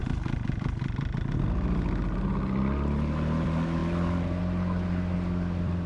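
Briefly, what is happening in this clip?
Outboard motor of an inflatable boat running under way.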